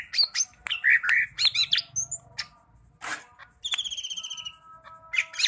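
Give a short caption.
Male greater green leafbird (cucak ijo) singing excitedly, running through its repertoire of learned, mimicked phrases: a fast, varied stream of whistles, sweeping notes and rapid chattering trills, broken by short pauses.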